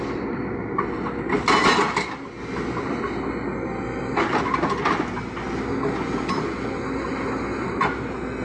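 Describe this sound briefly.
Hydraulic rock breaker on a JCB 220 excavator hammering rock, a steady fast pounding over the engine's drone. Louder, sharp metallic clanks break through several times.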